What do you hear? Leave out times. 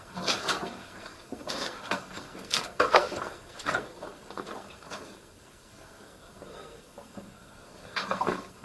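Footsteps scuffing and crunching over the gravel and rubble floor of a narrow rock mine tunnel, with clothing and gear rustling. They come in irregular bursts separated by short quieter pauses, in the small-room sound of the tunnel.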